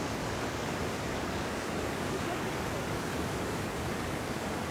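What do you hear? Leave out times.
Steady rush of water from Hirayu Falls and the stream below it tumbling over rocks, an even, unbroken roar.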